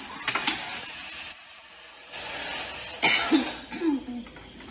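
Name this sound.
sewing machine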